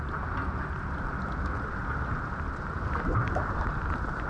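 Steady wash of sea water against the rocks of a breakwater, with a few faint clicks near the end.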